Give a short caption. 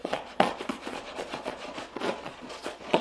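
Cardboard shipping package being opened by hand.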